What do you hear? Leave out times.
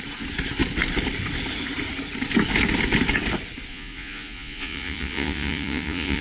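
Mountain bike riding down a rough dirt trail.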